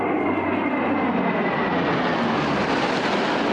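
A formation of World War II piston-engine fighters, including a P-38 Lightning, flying past overhead. Their engines make a steady drone with a faint whine that falls slowly in pitch, and the sound grows brighter toward the middle as they pass.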